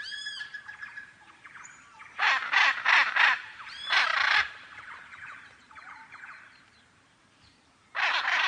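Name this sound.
macaw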